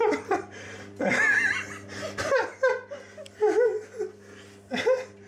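Laughing in a string of short, broken bursts, over a low steady hum.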